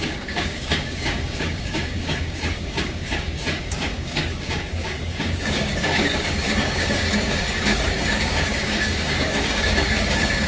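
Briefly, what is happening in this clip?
Steady machine running sound.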